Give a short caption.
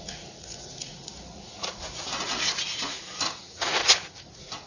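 Green plastic spatula scraping and scooping sticky rice-and-tapioca dough out of a metal wok: soft squishes and scattered light knocks against the pan.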